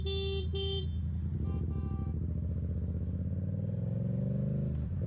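Motorcycle engine running under a vehicle horn that beeps three times in quick succession, then twice more, fainter. About four and a half seconds in, the engine note dips briefly and then rises again.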